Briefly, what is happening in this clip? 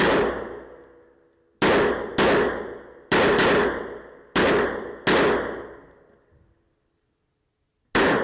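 Pistol shots fired in quick pairs, about thirty in all, in four strings separated by short pauses, each shot echoing in an indoor range.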